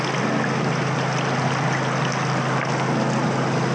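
Jet boat engine running at speed with a steady low hum, over the rush of water and wind as the boat travels up a shallow river riffle.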